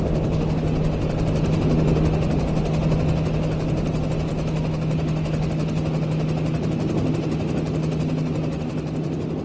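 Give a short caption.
Helicopter in steady flight, its engine and rotor giving a continuous drone over a steady low hum.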